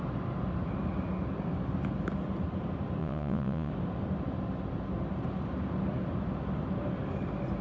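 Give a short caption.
Steady low rumble of an indoor ice rink's room tone.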